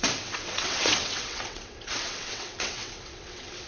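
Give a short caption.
Thin plastic carrier bag and plastic food packets rustling and crinkling in irregular bursts as groceries are pulled out of the bag and put down on a counter.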